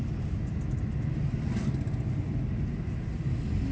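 Car driving along at a steady speed, heard from inside the cabin: a continuous low rumble of engine and road noise.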